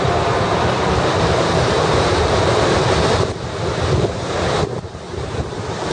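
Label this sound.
wind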